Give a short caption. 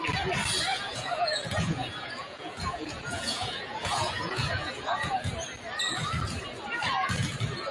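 Several basketballs bouncing on a hardwood gym floor, a stream of irregular low thuds, over continuous crowd chatter echoing in a large gymnasium.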